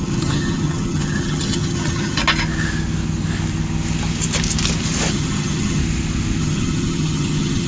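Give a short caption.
Diesel-fired furnace burner with a recrystallized silicon carbide nozzle running: a steady, humming drone.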